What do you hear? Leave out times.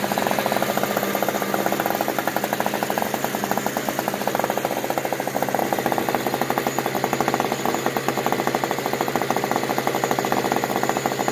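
Craftsman 5 HP two-stroke snow blower engine running steadily just after a cold start, with a fast, even firing rattle.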